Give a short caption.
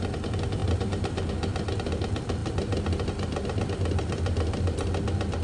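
A stainless steel saucepan of water with eggs in it at a rolling boil: steady bubbling with a dense patter of small ticks and knocks, over a steady low hum.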